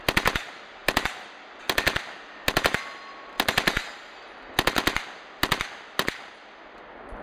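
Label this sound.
submachine gun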